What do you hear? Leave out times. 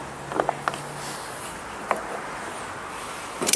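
Hand tools and parts being handled while a part is forced into place.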